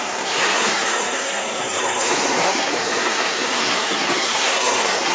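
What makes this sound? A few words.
ocean waves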